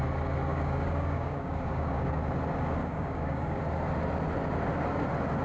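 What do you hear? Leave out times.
Bulldozer's diesel engine running steadily at working revs.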